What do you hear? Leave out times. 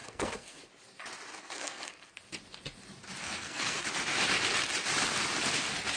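Cardboard box flaps handled with scattered light taps and rustles.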